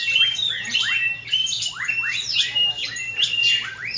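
Birds chirping, with many short rising and falling chirps, several overlapping, repeated throughout.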